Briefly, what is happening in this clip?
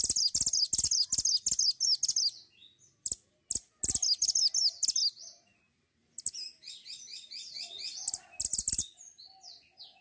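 Male minivet (mantenan gunung) singing in bursts of rapid, high chirping trills.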